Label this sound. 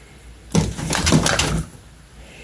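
knocks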